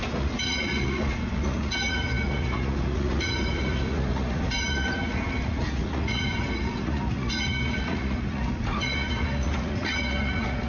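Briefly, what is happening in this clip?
A steam passenger train pulls out past the platform.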